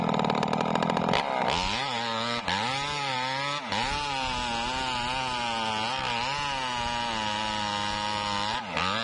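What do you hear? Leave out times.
Two-stroke chainsaw running at high revs while cutting through a coconut palm trunk. Its pitch sags and recovers again and again as the chain bites.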